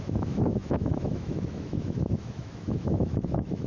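Wind buffeting the microphone in uneven gusts, over the wash of sea water on a rocky shore.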